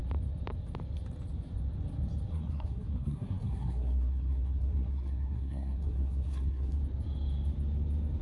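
Mahindra XUV700 driving along: steady low engine and tyre rumble.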